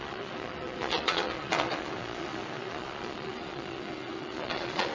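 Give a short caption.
Caterpillar skid steer loader running with a steady engine hum.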